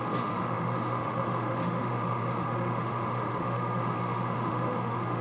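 Boley 8 mm watchmaker's lathe running at steady speed, its motor giving a constant hum and a steady whine, while an abrasive pad rubs the spinning SM45C steel part with a wavering hiss.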